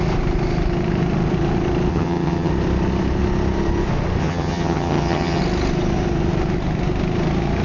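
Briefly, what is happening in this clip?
Go-kart heard from its own onboard camera while racing round an indoor track.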